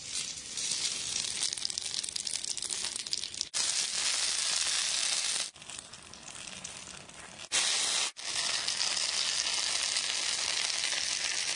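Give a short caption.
Red pepper sizzling as it roasts on a hot stone slab over a wood fire, a steady hiss that breaks off briefly a few times.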